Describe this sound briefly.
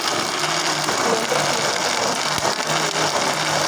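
Electric countertop blender running at full speed, grinding a thick peanut sauce for sambal pecel. It is a loud, steady whir with a low hum underneath.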